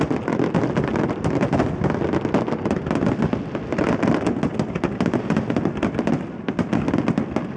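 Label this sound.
fireworks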